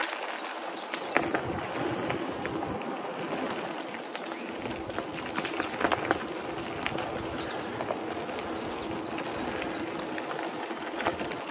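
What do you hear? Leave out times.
Specialized Stumpjumper mountain bike rolling fast over a dirt singletrack: steady tyre noise on the dirt, with frequent clicks and rattles from the bike over bumps.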